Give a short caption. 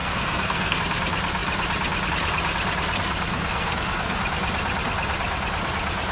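Gem washing machine running steadily: its small stationary engine drives the washing drum by belt, with a low steady engine rumble under the rushing of muddy wash water pouring from its outlet pipe.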